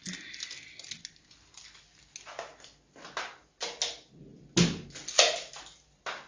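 Aluminium foil crinkling around a sausage held in the hand, in short irregular rustles with scattered knocks and a single louder thump about four and a half seconds in.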